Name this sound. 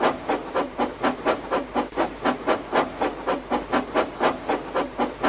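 steam locomotive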